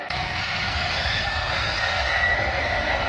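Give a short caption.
Boeing 767 twin turbofan engines at high thrust on the takeoff roll: a loud, steady jet roar with a whine that rises in pitch.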